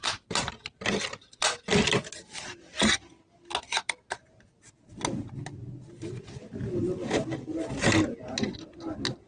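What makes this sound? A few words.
plastic handling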